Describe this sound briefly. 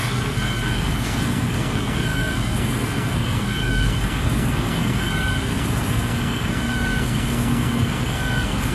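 Fire engine running steadily under load, its engine driving the pump while the aerial ladder's hose sprays water, a dense steady noise with a low engine hum.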